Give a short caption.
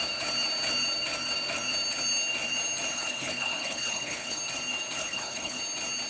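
Double-strand reverse-twist barbed wire making machine running at full production, twisting the line wires and wrapping the barbs: a steady high whine over a rapid, continuous mechanical clatter.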